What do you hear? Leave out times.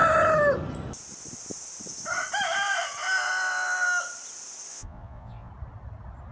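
Roosters crowing one after another, about eight crows in a row, each a drawn-out pitched call that rises, holds and falls away. The background changes abruptly between some crows, as if separate recordings were strung together.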